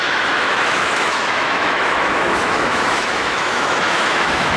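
Steady, even hiss of an ice hockey rink during play, the kind made by skate blades scraping the ice, with a few faint clicks.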